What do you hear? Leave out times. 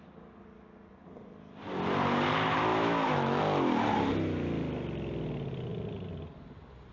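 Ford Mustangs, one of them a Shelby GT500, accelerating hard past the camera one after another. There are four loud runs, each a rising engine note; the longer runs drop in pitch at gear changes.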